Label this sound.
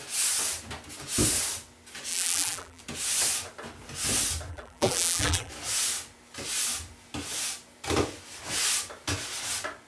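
wax brush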